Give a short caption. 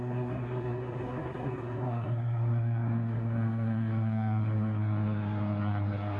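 C-130 Hercules turboprop transport passing low overhead, its four propeller engines droning with a strong low hum.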